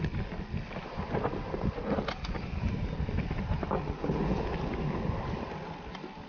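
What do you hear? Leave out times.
Mountain bike rolling fast down a dirt forest trail: tyres rumbling over the ground, wind buffeting the microphone, and frequent short knocks and rattles from the bike over bumps.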